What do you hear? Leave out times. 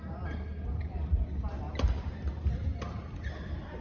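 Badminton rackets striking a shuttlecock during a doubles rally, a scatter of sharp smacks that echo in a large indoor hall, over the steady hum of the hall and people's voices.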